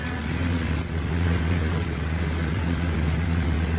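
A steady low mechanical hum, like a motor or engine running, with no change in pitch.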